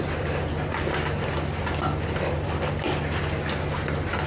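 Hands kneading stiff flour dough in a stainless steel bowl: a few light knocks of the dough and hands against the bowl, the clearest about three seconds in, over a steady low hum.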